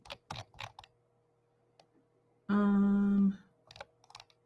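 Computer keyboard typing and clicking in a few short runs, with a loud, steady, even-pitched hum lasting just under a second near the middle.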